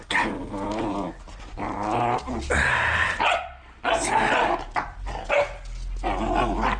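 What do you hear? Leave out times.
Belgian Malinois play-growling and barking in short, irregular bursts while it lunges and snaps at a fur toy.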